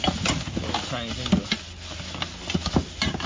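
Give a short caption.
Hands rummaging through a cardboard box of hardware and plastic-bagged parts: crinkling plastic and cardboard rustle with a string of short knocks and clatters as items are shifted.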